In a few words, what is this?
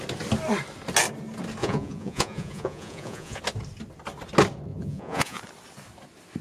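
van door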